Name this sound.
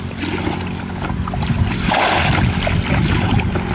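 water splashing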